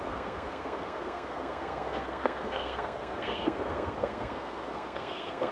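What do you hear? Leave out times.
Steady rush of a flowing river. A few short high chirps and some light knocks sit over it.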